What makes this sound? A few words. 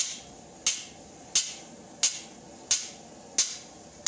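hammer and anvil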